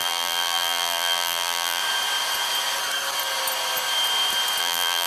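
Steady hiss of shop background noise with a faint high whine, and light scattered clicking from a torque wrench's ratchet as the main cap bolts are tightened.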